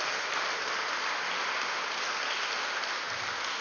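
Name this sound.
applause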